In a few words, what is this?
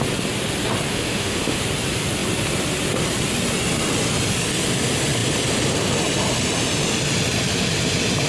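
bengal flare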